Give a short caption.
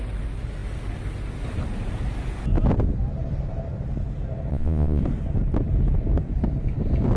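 Wind buffeting the microphone.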